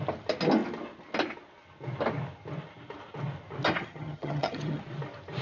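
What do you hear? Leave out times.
Irregular metallic clicks and clanks from a tractor-trolley hitch being worked by hand, like a ratchet mechanism, over a faint low pulsing.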